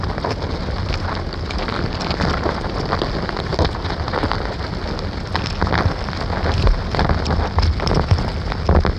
Wood ants nest, Vogelsang, Zehdenick, Germany - Wood ants explore contact mics placed on their nest
Wood ants build impressively mountainous nests from forest debris. From it their paths into the surrounding forest radiate outwards in constant activity. Many immediately seethe over objects in the way, e.g. contact mics gently placed on their nest, which they quickly decide are no threat.